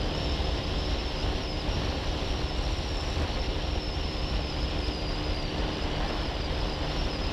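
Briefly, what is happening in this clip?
Honda CG Titan 150's single-cylinder four-stroke engine running steadily at road speed, mixed with the rush of wind and road noise on an onboard microphone.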